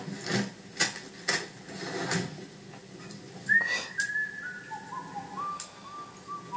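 Irregular rustling and soft knocks, then, about three and a half seconds in, someone whistling a short tune of held notes that step downward in pitch. Heard through a television's speaker.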